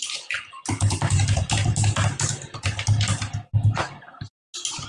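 Typing on a computer keyboard: a quick run of keystrokes from about half a second in, then a short pause and a few last keystrokes near the end.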